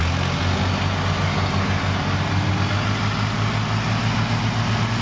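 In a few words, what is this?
Jeep engine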